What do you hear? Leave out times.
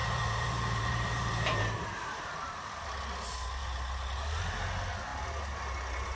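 Caterpillar 773D off-highway dump truck's large diesel engine running at the tip, with a higher whine that slides up and down in pitch.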